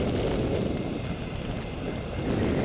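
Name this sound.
wind noise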